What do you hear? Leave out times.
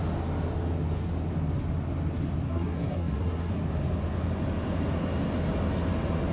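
Combine harvester engine running at a steady speed, a deep constant drone.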